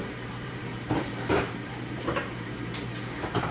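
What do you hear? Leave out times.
Kitchen clatter.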